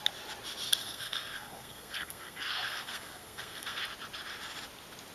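Adult Persian cat licking and grooming a young kitten's fur: short spells of scratchy rustling, with two sharp clicks in the first second.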